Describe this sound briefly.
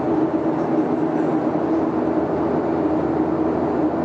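Airliner cabin noise in flight: a steady, even rush of jet engines and airflow, with a constant low drone.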